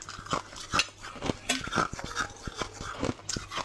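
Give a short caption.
Close-miked crunching and chewing of crumbly frozen ice, with a metal spoon clinking and scraping against a metal bowl in many sharp clicks.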